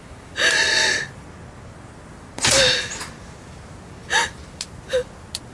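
A door being opened: a few sharp clicks and knocks from the handle and latch, with three brief pitched sounds. The loudest sound is a sudden knock about two and a half seconds in.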